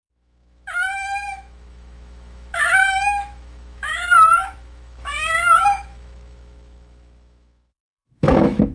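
A cat meowing four times, each meow lasting about half a second to a second with a slight rise and fall in pitch. A short sharp thump comes near the end.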